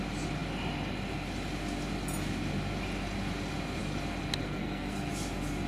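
Steady low drone of a river cruise ship's engines, with one light metal click about three-quarters of the way through as a stainless steel stockpot is tipped over a strainer.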